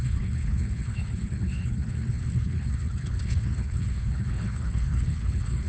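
Outdoor ambience: a steady low rumble, with two faint short high chirps about one and one and a half seconds in.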